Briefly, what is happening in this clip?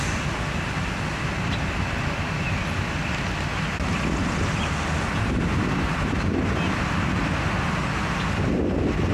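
Fire trucks' engines running steadily at the scene.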